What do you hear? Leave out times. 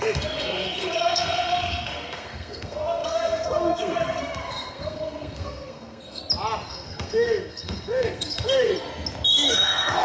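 Basketball game in a reverberant sports hall.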